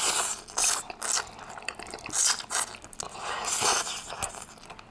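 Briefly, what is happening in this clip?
A person slurping spaghetti noodles off a fork and chewing them, a series of sucking slurps in close succession.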